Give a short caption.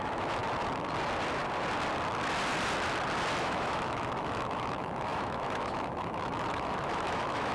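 Steady loud rush of airflow and motor/propeller noise heard on a camera mounted on an aircraft in flight.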